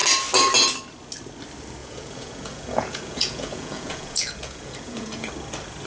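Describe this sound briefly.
Metal spoon clinking and scraping in a glass bowl while scooping fruit salad.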